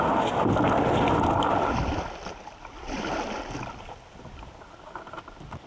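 A plastic kayak hull scraping and grinding over river gravel as the boat is pushed off into the water, with one sharp knock under a second in. Then fainter water and paddle sounds as it floats free.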